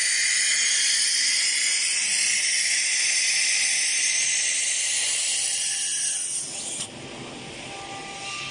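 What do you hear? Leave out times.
CNC router's automatic tool changer swapping tools.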